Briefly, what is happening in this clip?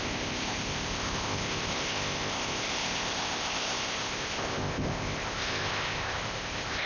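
Steady hiss of heavy rain.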